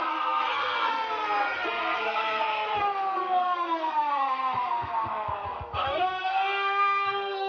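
A man's voice through a stage microphone in two long, drawn-out cries, each held for several seconds and slowly falling in pitch; the second starts about five and a half seconds in.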